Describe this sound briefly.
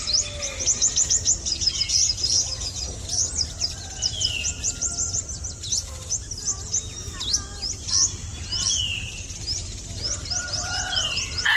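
Birds chirping steadily in high, rapid trills.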